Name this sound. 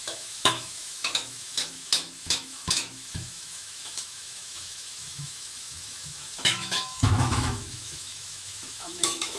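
frying pot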